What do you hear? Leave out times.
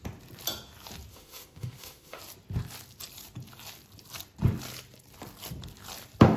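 Hands kneading wet pizza dough in a glass mixing bowl, working in the olive oil: irregular squelches and slaps, with a few louder thumps.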